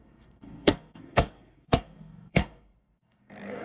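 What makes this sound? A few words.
electric drill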